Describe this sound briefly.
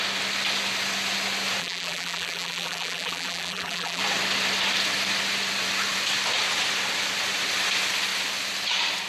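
Aimix AS-3.5 self-loading concrete mixer's diesel engine running steadily while wet concrete pours out of the drum and slides down the discharge chute with a steady rushing, spattering noise.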